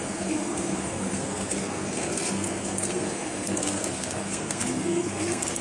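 Plastic wrap and butter paper rustling and crackling in short bursts as fingers tie a satin ribbon around a wrapped roll, over a steady low room hum.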